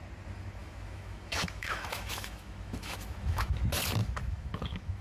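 Close-up handling noise: a quick cluster of sharp clicks about one and a half seconds in, then a longer scrape or rub about three and a half seconds in, over a low rumble from the phone being held.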